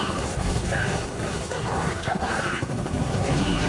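Helicopter hovering close overhead, its rotor noise and downwash wind making a steady, loud rush. Men's voices shout over it several times.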